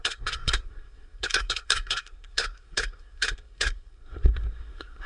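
Airsoft guns firing single shots, with BBs striking the coach's interior: a string of sharp, irregular clicks, several a second in clusters, and a low thump about four and a half seconds in.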